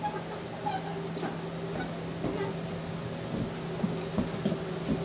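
Light knocks and creaks of someone climbing a wooden ladder while holding a camera, scattered and mostly in the second half, over a steady low hum.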